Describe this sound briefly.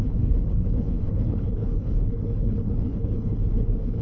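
Car driving on the road.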